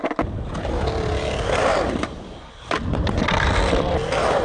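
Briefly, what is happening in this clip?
Skateboard wheels rolling on a concrete bowl, the roll swelling and fading through the transitions.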